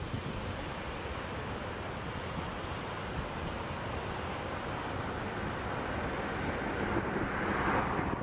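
Wind buffeting the microphone over the steady rumble of a train crossing a railway bridge, swelling briefly near the end.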